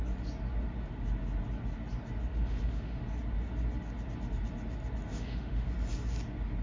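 Plastic fine-tooth comb scratching along a scalp parting to lift dandruff flakes: a few soft, dry scratching strokes, clearest about half a second in and again about five to six seconds in, over a steady low rumble.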